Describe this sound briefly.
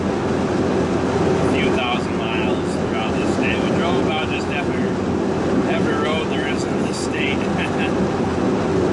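Steady engine and road drone inside a vehicle's cab, with a man's voice over it.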